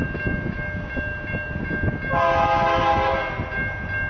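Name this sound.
train horn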